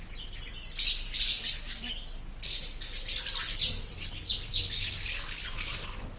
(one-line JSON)
{"title": "Odervorland Groß Neuendorf-Lebus, Deutschland - colony of housemartins", "date": "2015-05-31 19:10:00", "description": "Groß-Neuendorf, river Oder, former harbour building, a colony of housemartins (in german: Mehlschwalben)\n(Sony PCM D50, DPA4060)", "latitude": "52.70", "longitude": "14.41", "altitude": "9", "timezone": "Europe/Berlin"}